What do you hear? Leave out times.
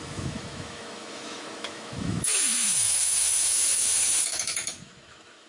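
3D-printed cup anemometer spun fast by hand.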